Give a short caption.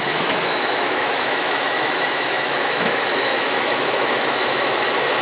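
nCube MediaCube video-on-demand server powering up.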